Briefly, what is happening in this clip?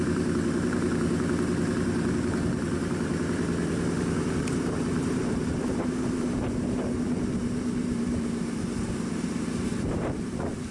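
2004 Ford F-150's 5.4 L three-valve Triton V8 starting through a Corsa cat-back exhaust.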